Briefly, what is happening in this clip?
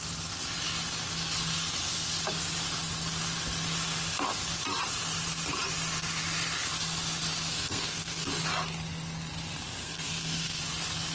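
Cubes of pork frying in a nonstick wok, sizzling steadily while a metal spoon stirs and scrapes them, clinking sharply against the pan now and then.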